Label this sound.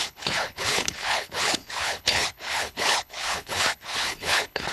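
hand saw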